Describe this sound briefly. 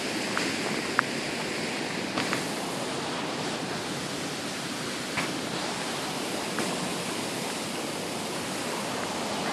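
Steady rush of fast-flowing creek water and a waterfall, with a few faint crunches of footsteps on the icy trail.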